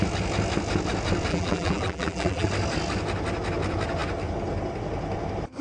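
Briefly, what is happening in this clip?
Electric scroll saw running, its narrow blade chattering steadily up and down as it cuts a thick wooden calligraphy cut-out.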